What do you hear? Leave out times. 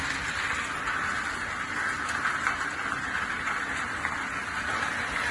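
PP plastic washing line with squeezer running: a steady mechanical hum and rushing noise from the running machinery.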